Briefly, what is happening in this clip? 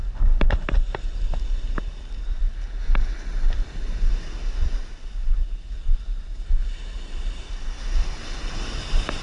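Surf washing up a coarse-sand beach, swelling as a wave runs in, under a steady low rumble, with many scattered sharp clicks and crunches at irregular moments.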